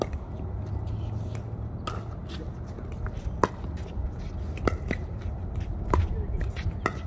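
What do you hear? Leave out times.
Pickleball paddles striking the plastic ball during a rally.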